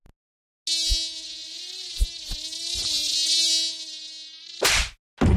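A flying insect buzzing, starting about half a second in and wavering slightly in pitch for about four seconds. It is cut off near the end by a short, sharp hiss.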